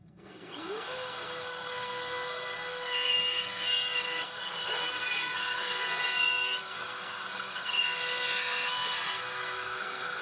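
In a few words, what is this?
router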